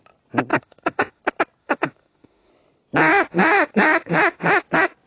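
Duck quacks close by: a run of short, quick quacks, then after a short pause six loud, drawn-out quacks in an even cadence.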